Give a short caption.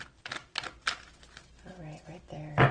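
A tarot deck being shuffled by hand.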